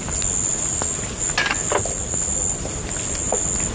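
Steady, high-pitched chirring of an insect chorus, crickets or similar, with a few light clicks and knocks scattered through it.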